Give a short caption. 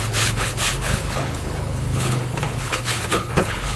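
Hands kneading dumpling dough on a metal tray: repeated rubbing, pressing strokes with clusters of soft taps and clicks, as the dough is worked until smooth.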